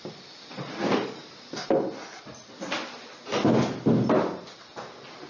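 A man getting up from a chair and walking across the room: a string of irregular knocks, scrapes and footfalls, with a sharp knock about one and a half seconds in and the loudest thuds about three to four seconds in.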